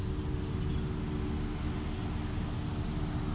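Lake passenger ferry's engine running steadily while under way: a low drone with a few steady hum tones, over an even rush of wind and water.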